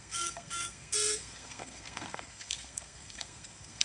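Electric fishing shocker buzzing in three short bursts in quick succession, then once more near the end, as current is pulsed through the electrode rods in the stream water.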